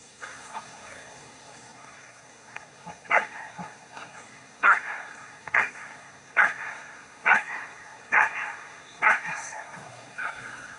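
A dog barking at its handler during foundation bite work. There are a few softer yips at first, then seven loud, sharp barks about a second apart, the last one near the end.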